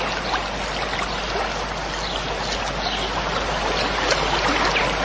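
Solar two-tier garden fountain running: water trickling and splashing steadily as it spills from the top tier into the bowl below.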